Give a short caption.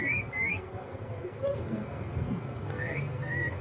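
Indian ringneck parakeet giving short rising whistles.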